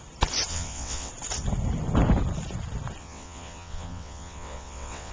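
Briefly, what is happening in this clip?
Stingray bicycle being ridden.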